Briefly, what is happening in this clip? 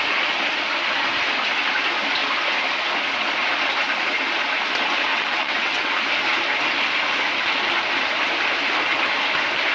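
Water rushing steadily through a culvert pipe, a constant even wash of flowing water.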